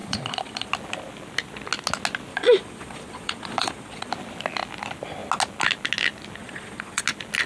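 Small Hatchimals toy figures and plastic egg shells being handled close to the microphone: irregular light plastic clicks and faint rustling, with a few sharper ticks.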